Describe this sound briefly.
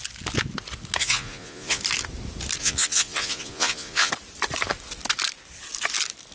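Footsteps in sandals crunching over dry, crusted desert ground.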